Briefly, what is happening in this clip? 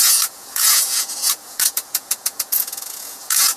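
Small magnetic balls clicking as they snap onto one another and onto the tabletop, in irregular single clicks and short clusters.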